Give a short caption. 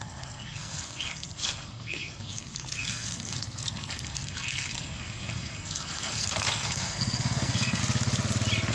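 Hands squeezing and crumbling wet sand-cement paste in a small pool of water, with sloshing and trickling and many gritty crackles.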